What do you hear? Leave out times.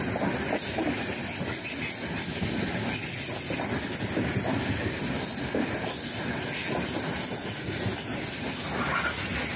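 Heavily loaded freight train of open-top gondola wagons rolling past close by, the wheels clicking steadily over the rail joints with some wheel squeal, easing off slightly over the stretch.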